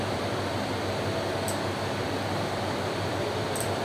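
Steady fan hum with a low drone, with two faint clicks, one near the middle and one near the end.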